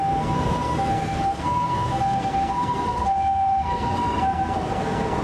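Japanese ambulance siren in its two-tone hi-lo pattern, a higher and a lower tone alternating about every half second, over street traffic.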